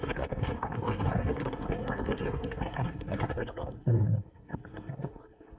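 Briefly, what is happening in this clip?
Scuba diver's regulator exhaling bubbles underwater.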